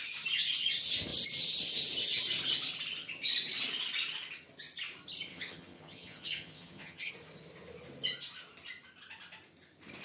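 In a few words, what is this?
budgerigar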